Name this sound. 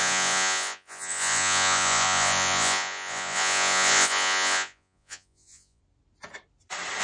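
jigsaw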